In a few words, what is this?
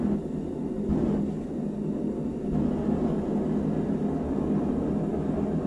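gas forge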